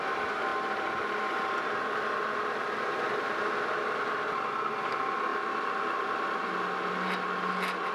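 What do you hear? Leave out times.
Metal lathe running under power with a steady whine while a single-point tool takes a cut along an external Acme thread on a long, thin shaft.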